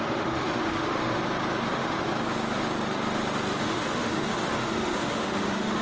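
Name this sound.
sawmill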